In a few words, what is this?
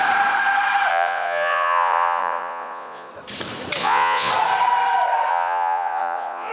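kendo bout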